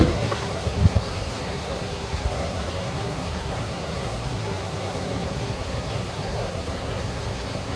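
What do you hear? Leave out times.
Steady rushing wind noise outdoors.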